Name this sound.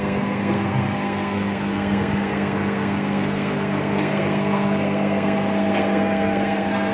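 electrical hum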